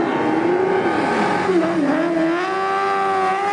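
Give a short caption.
Several vehicle engines revving up and down again and again at high revs, their pitches overlapping and wavering without a break.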